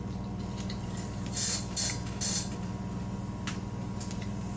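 A person eating a forkful of loaded baked potato: three short, wet mouth sounds of chewing close to the microphone, about half a second apart near the middle, over a steady low hum.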